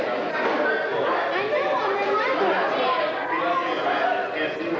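Many people talking at once: a steady hubbub of overlapping, indistinct conversation with no single voice standing out.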